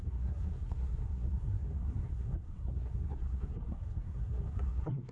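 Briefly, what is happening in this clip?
Loud, steady low rumble with scattered light clicks and knocks over it.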